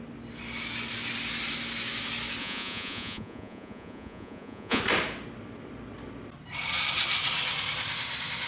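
Vaterra Slickrock RC rock crawler's electric motor and gear drive whirring as it drives across a tile floor, in two runs of a few seconds each. About four and a half seconds in, between the runs, there is a short sharp sound that drops in pitch.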